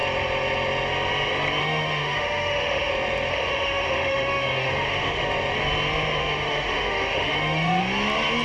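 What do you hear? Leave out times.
Yamaha YXZ1000R's three-cylinder engine running hard under load.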